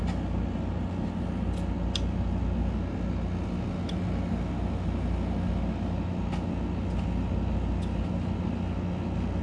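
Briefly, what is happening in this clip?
Ceiling fan running with a steady low hum.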